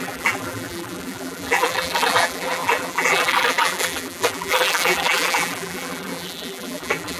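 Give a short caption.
Scissors snipping short cuts up the score lines of a sheet of patterned designer paper, with the paper rustling as it is handled, in three short bouts.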